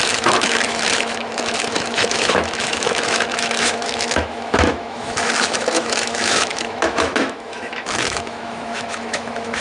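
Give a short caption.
Cardboard packing and plastic bags being handled and crinkled, with scattered knocks and taps as pieces are set down on a wooden workbench. A steady low hum runs underneath.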